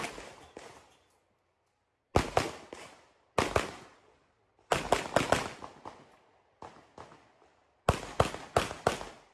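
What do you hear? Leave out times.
Handgun shots fired in quick pairs and strings of three or four.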